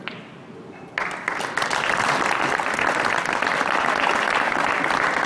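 Snooker audience applauding. The applause starts suddenly about a second in, just after a couple of faint clicks of the cue and the balls.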